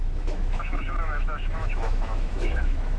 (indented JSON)
{
  "title": "Klaipeda, Lithuania, the pier and radio scanner",
  "date": "2018-10-21 11:10:00",
  "description": "listening to marine radio conversations on the pier stones",
  "latitude": "55.73",
  "longitude": "21.08",
  "timezone": "Europe/Vilnius"
}